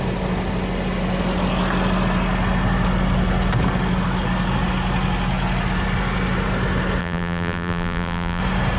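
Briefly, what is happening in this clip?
Nissan 720 pickup's four-cylinder engine idling steadily.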